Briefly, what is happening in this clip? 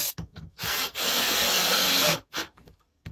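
Cordless drill boring into plywood in long runs, its motor pitch rising and falling as the trigger is squeezed and eased.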